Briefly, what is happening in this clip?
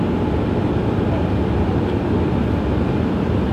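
Iveco Crossway LE CNG city bus's natural-gas engine idling steadily while the bus stands stationary, a constant even running sound with a faint steady hum.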